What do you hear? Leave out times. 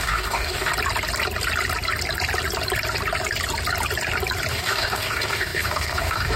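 Shallow, slow-moving creek trickling over and between rocks, a steady babble of water.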